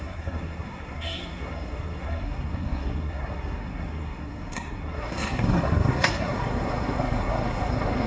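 Honda EP1000 portable generator's small engine running steadily. About two-thirds of the way through its pitch rises and it settles a little louder and steadier. A few light clicks are heard.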